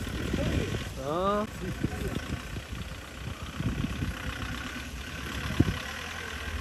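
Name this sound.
jeep engine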